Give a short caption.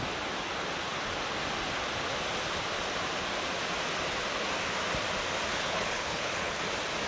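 Ocean surf breaking and washing in, heard as a steady rush of noise.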